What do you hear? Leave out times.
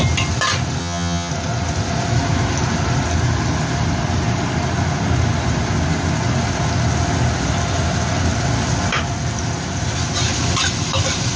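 Diced tomatoes sizzling in a wok as they are stir-fried.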